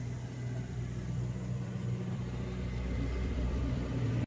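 Gas stove burner and noodles boiling in a steel wok, a steady low hum with an even hiss; it cuts off suddenly near the end.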